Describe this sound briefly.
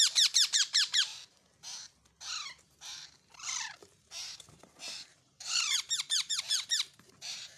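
Green parakeet chicks calling.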